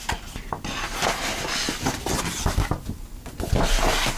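Large sheets of heavy paper rustling and sliding as a big thin book is lifted out of a box and opened, with a few soft taps and one sharper thump a little before the end.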